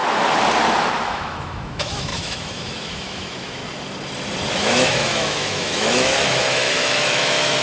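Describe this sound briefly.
2013 Hyundai Santa Fe Sport's four-cylinder engine and exhaust, revved up and down several times, the pitch rising and falling with each rev.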